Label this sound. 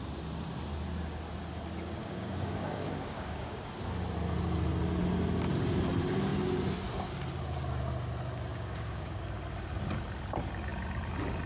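car engine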